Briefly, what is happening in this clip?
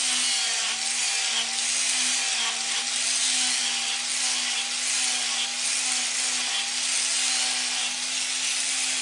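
An angle grinder with a sanding disc runs against a steel machete blade, its motor a steady tone that wavers slightly.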